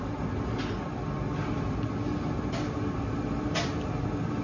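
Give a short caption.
Tempstar gas-fired furnace running its ignition sequence: the draft inducer motor hums steadily, with a few faint clicks.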